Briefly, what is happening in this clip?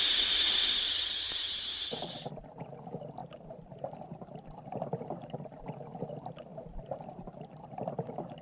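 Stream water rushing and gurgling, a steady churning rumble as heard close to or under the water's surface.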